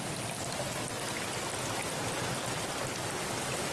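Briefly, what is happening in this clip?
Fountain water running and splashing down a stepped stone channel of small cascades, a steady, even rush.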